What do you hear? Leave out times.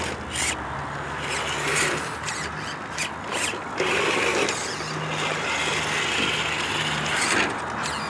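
Radio-controlled scale crawler truck's electric motor and geared drivetrain whining at low speed, pitch shifting as the throttle changes, while its tyres scrabble and scrape over rock and gravel.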